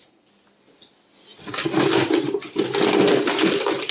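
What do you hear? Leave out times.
Rustling and crinkling of a large bulk sack of dried chickpeas as its stitched string closure is pulled open and the sack is handled, with short scattered rustles and clicks.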